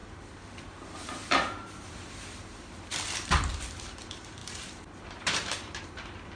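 Furniture pieces being handled and set down: three short clattering knocks, one about one and a half seconds in, one midway with a dull thump, and one near the end.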